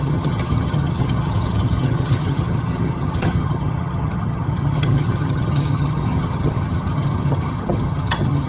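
Shredded cabbage frying in a nonstick pan with a steady sizzle, while a wooden spatula stirs and scrapes through it, with a sharp tap of the spatula on the pan about three seconds in and a few lighter taps near the end.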